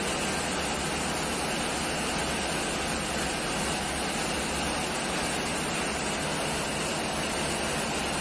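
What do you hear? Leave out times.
Diesel machinery running in a tugboat's engine room: a loud, steady, unchanging din with no breaks or changes in pitch.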